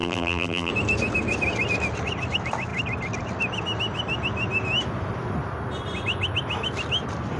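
A bird chirping in a rapid run of short, rising high notes, about five a second. It breaks off about five seconds in and resumes for a second before stopping.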